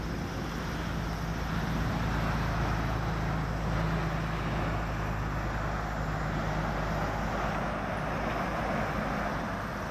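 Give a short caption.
Boeing 767-300ER's twin turbofan engines at takeoff power.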